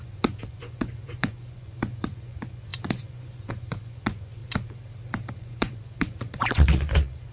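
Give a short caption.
Fingers patting a belly through a sweatshirt like a little drum.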